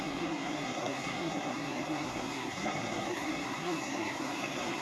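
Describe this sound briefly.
JCB 3DX backhoe loader's diesel engine running steadily under load while the backhoe arm digs, with a steady hum over the engine noise.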